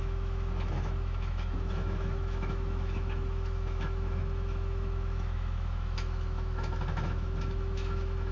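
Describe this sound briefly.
New Holland skid steer's diesel engine running steadily while its hydraulic auger attachment drills a post hole.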